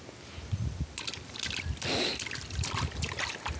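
Baby splashing the water of a shallow inflatable paddling pool: a quick, irregular run of small splashes starting about half a second in.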